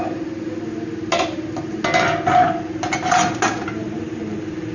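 A metal spoon clinking against a cooking pot several times over about two and a half seconds, starting about a second in, over a steady low hum.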